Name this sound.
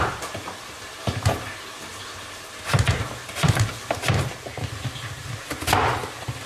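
frying food, knife chopping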